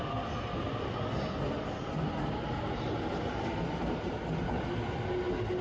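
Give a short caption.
E257 series 500 electric train pulling out of the station: its motors' whine rises steadily in pitch as it gathers speed, over the rumble of the cars.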